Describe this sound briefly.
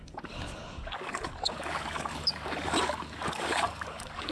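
Water sloshing and splashing, with wind on the microphone, as a snagged log is dragged in through the shallows on a spinning rod and reel.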